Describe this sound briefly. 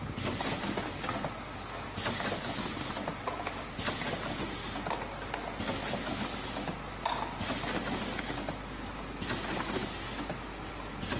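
CP-50A automatic turntable cartoning machine running.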